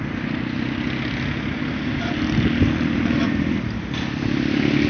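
A small engine running steadily with a low hum that gets louder near the end.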